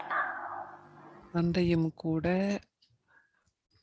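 Speech only: a voice speaks a short phrase midway, after a fading breathy hiss, then falls silent for about a second before the end.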